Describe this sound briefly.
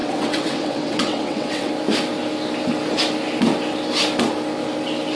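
Scattered light knocks and scuffs, about eight of them at uneven intervals.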